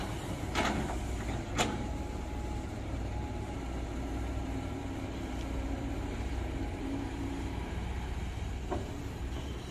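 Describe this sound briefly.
Kobelco hydraulic excavator's diesel engine running steadily as it loads a dump truck, with several short bursts of soil dropping from the bucket into the steel truck bed.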